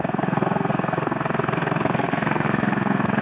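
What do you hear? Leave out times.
MV-22 Osprey tiltrotor running at close range.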